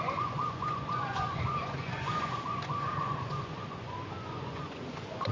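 A bird singing a phrase of short, quickly repeated looping notes, over and over. Near the end, louder rustling and clicks start up.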